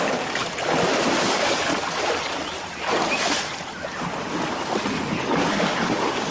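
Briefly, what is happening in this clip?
Asian elephants bathing in a river: water sloshing and splashing in irregular surges.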